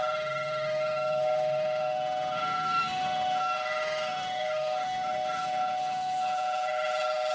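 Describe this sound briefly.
Federal Signal Thunderbolt 1003 outdoor warning siren sounding a steady full-alert tone at one held pitch.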